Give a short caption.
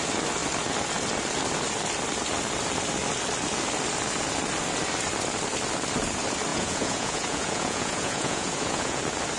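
Heavy rain falling steadily on a wet concrete lane and roofs, a dense even hiss.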